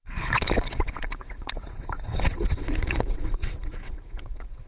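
Water splashing and gurgling around a camera held underwater, with many sharp knocks and clicks and a low rumble.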